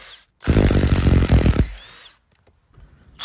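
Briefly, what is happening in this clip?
Parkside Performance C3 cordless impact driver at its top settings (mode 4 and expert mode), hammering long screws into a wooden log with a rapid rattling.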